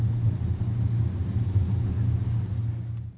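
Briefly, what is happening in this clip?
Nissan Skyline drag car launching side by side with another car and accelerating down the strip, its engine pitch climbing through the gears with a drop at each shift.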